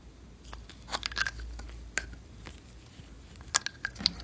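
Plastic cases of ice-cream-cone-shaped novelty lipsticks being handled and uncapped: a scattered run of sharp clicks and snaps, clustered about a second in, around two seconds and again near the end.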